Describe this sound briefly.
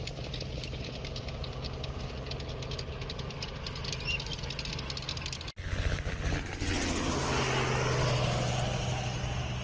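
Engines of WWII German half-tracks running as the vehicles drive across a field, a steady low drone.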